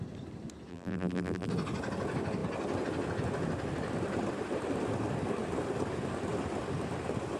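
Gauge 1 model train running past on garden railway track: a steady rumble of coach wheels on the rails, growing louder about a second in.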